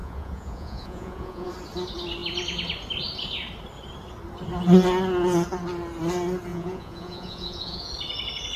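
A flying insect buzzing close by, its drone wavering as it moves and loudest about four and a half seconds in, while small birds chirp a few short phrases.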